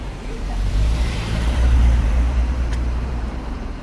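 A car passing close by: its engine rumble and tyre hiss rise to a peak about two seconds in, then fade.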